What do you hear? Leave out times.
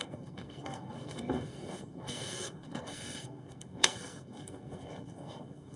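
Warp cord drawn through thick cotton rope with a long metal needle, giving several short zipping hisses.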